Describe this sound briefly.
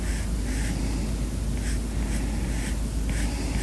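Stylus stroking and tapping on a tablet's glass screen.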